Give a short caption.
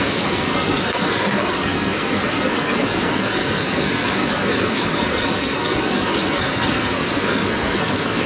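Steady rushing, stream-like water noise, with a faint, fast high chirping repeating over it at intervals.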